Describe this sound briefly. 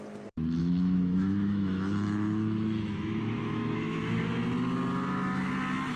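Renault Clio rally car driven hard through corners, its engine revving up and falling back again and again as it accelerates, shifts and lifts off, with tyre squeal.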